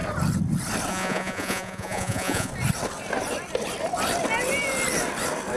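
Radio-controlled monster truck driving over gravel, with the chatter of an onlooking crowd throughout; a short thump about two and a half seconds in.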